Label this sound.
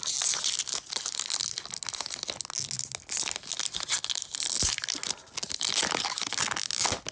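foil wrapper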